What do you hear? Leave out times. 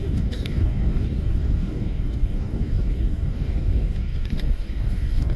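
Wind buffeting a camera microphone during a tandem paraglider flight: a loud, steady low rumble.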